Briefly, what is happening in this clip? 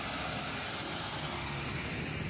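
Diesel engine of a cab-over heavy truck pulling through a roundabout and driving past at close range: a steady low engine drone.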